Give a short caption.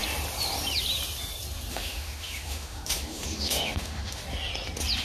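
Outdoor ambience of many small birds chirping faintly and intermittently.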